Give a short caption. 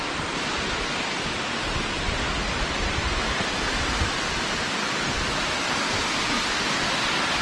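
Steady, even rush of falling water from a waterfall.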